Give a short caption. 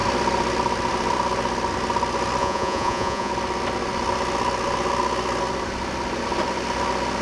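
Diesel engines of a Kubota MU4501 tractor and a JCB backhoe loader running steadily, a constant engine hum.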